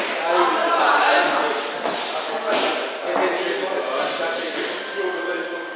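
Voices talking and calling out, echoing in a large hall, with a sharp hit right at the start, a boxing glove landing during sparring.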